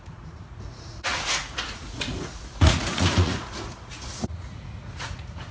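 Heavy cardboard box holding a toilet being pulled across a minivan's cargo floor and set down on concrete, with scuffing and a dull thump about two and a half seconds in, the loudest sound.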